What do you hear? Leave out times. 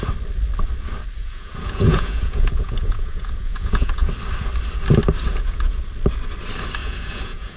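Steady low rumble of wind buffeting the microphone, with irregular knocks and scrapes scattered through it.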